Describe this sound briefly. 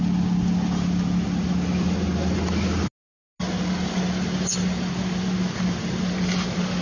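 A steady low hum.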